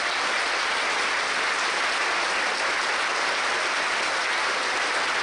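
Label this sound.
audience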